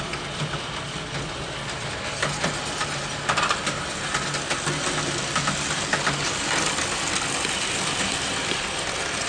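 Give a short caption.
Märklin HO model train running on the layout track: a steady motor hum with the wheels rumbling and clicking over the rails.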